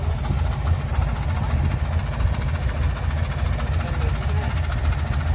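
Kubota DC-105X combine harvester's diesel engine running with a deep, steady rumble as the machine crawls forward on its tracks through mud.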